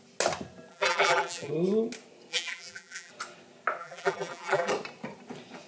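Eggs being cracked on a stainless steel pot with a knife: a series of separate sharp taps and clinks of the blade against eggshell and the metal pot.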